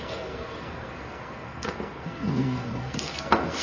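Hand tools scraping and working sand-cement mortar in harsh, noisy strokes that start about three and a half seconds in. Before them there is a single click and a brief low voice-like hum.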